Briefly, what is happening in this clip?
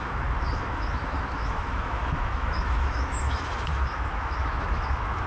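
Footsteps of a walker on a forest trail, crunching steadily over a continuous background hiss.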